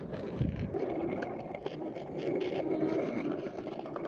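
Skateboard wheels rolling over a concrete street: a steady rough rumble with scattered clicks. There is a low thump in the first second.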